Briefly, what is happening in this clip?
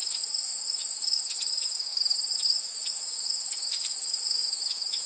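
A steady chorus of singing insects: an unbroken high-pitched trill at two pitches, one above the other.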